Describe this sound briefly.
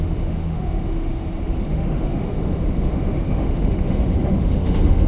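Running noise of a JR 185-series electric express train heard from inside the carriage at speed: a steady rumble.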